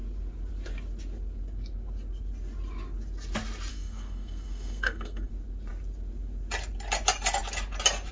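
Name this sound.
tool clinking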